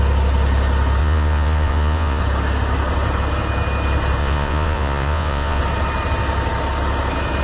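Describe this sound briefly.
Heavy-duty diesel tow truck engine idling with a deep, steady rumble.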